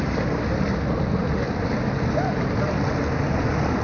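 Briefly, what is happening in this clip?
Steady outdoor noise.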